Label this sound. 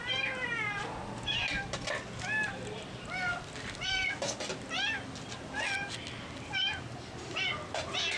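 animal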